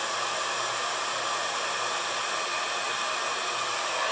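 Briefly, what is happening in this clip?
Handheld hair dryer running on its cool setting, a steady rush of air blown across wet fluid acrylic paint on a canvas.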